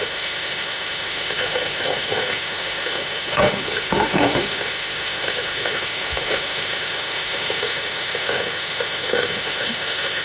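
Bathroom sink tap running steadily into the basin. Two short knocks stand out, one a little before and one just after three and a half seconds in.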